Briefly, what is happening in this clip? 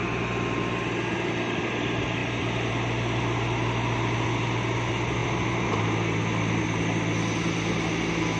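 Mini crawler excavator running steadily as it is operated, swinging and working its boom and arm; the engine note shifts in pitch a few times under the changing hydraulic load.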